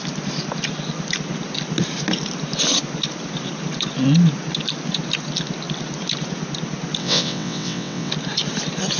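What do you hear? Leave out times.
Close-up eating sounds from people eating rice and chicken with their hands: chewing, lip smacks and short wet clicks scattered throughout.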